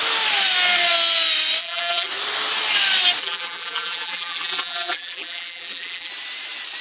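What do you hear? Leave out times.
Handheld electric rotary carving tool with a burr bit grinding into wood. Its motor gives a high whine that dips in pitch and recovers as the bit bites, over the rasp of the cut. The sound changes character abruptly several times.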